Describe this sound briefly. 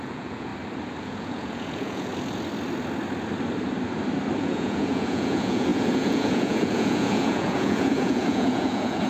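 Old high-floor Konstal 105N-family trams passing on street track. The first rumbles closer over the rails with a faint rising motor whine and fades away.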